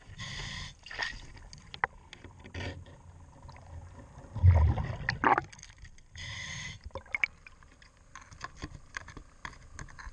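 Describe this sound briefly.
Scuba diver breathing through a regulator underwater.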